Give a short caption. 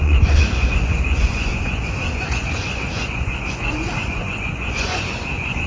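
A dense chorus of frogs calling at night, merging into one steady high-pitched trill.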